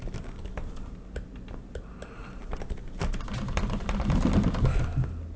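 A cardboard box being worked open with a knife. Scattered small clicks and taps, then a louder stretch of scraping and rustling on the cardboard through the middle and second half.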